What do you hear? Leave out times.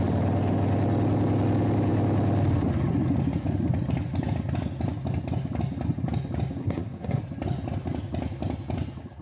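Motorcycle engine idling.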